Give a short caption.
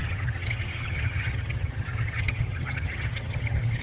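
Kayak paddling on moving river water, heard through a helmet-mounted GoPro: a steady rush of water and paddle strokes.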